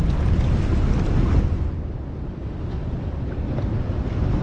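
Wind buffeting the microphone over open sea, with water sloshing close by. It turns quieter and duller for a few seconds from just before halfway.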